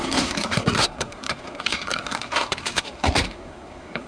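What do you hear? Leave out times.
Light clicks, rattles and knocks of hands handling small camp gear around an aluminium mess tin.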